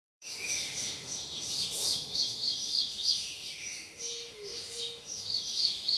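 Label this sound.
bird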